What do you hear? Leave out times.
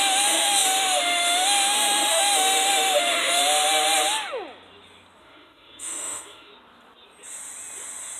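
Die grinder grinding rust off the steel deck of a brush-hog mower, its whine wavering in pitch as it bites into the metal.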